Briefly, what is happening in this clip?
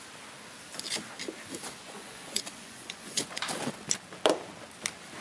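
Whiteboard eraser rubbing across the board in short scratchy strokes, with scattered light knocks.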